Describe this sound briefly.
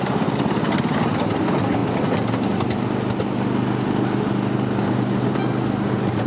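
Ride-on miniature train running along its track: a steady low engine hum with rapid clicking of the wheels over the rails.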